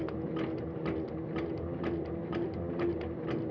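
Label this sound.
machine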